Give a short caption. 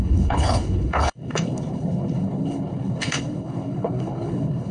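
Close-up eating sounds of sea grapes being chewed and handled.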